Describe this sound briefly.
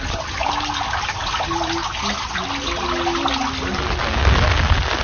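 Steady hiss of light rain and trickling water.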